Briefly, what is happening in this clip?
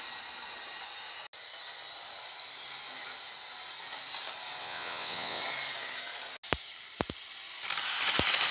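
Small electric motors of model Class 37 diesel locomotives whirring, with their wheels running over the track.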